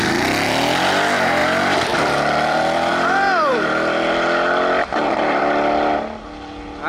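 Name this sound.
car engine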